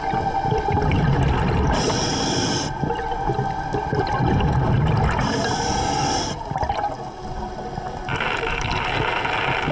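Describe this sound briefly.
Scuba diver breathing through an Atomic regulator underwater.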